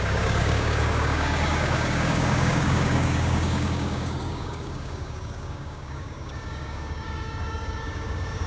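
Farm tractor's diesel engine running as it drives past close by, loudest in the first few seconds and then fading as it moves away.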